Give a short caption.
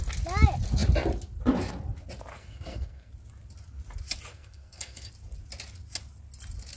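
Shovel scraping and knocking through a heap of wet cement and gravel mix, repeatedly.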